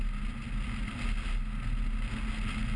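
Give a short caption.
2000 Toyota Celica GT's four-cylinder engine revving up and down as it is driven hard through an autocross course, heard from outside the car. Under it are a steady deep wind rumble on the microphone and the hiss of tyres on wet pavement.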